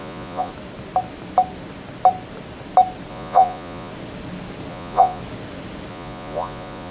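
Android phone's ringer-volume feedback beep, sounding once for each step as the ringer volume is raised: seven short beeps about half a second apart, each louder than the last, then one more a second and a half later as the volume is lowered a little. A faint short rising chirp near the end.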